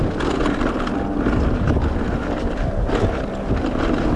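Wind buffeting the microphone over a steady low rumble and scattered rattles and knocks, as of a mountain bike ridden fast down a rough dirt trail.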